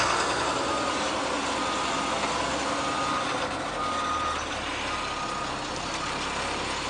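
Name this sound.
backup alarm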